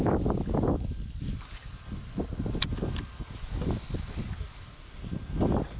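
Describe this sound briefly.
Wind buffeting the microphone in uneven low gusts on an open boat.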